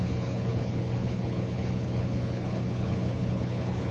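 Light aircraft's engine and propeller droning steadily in flight, heard inside the cockpit: an even low hum with a hiss of airflow over it.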